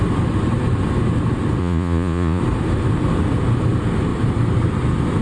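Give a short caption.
Tecnam light aircraft's engine and propeller running steadily, heard from inside the cockpit during the approach to land.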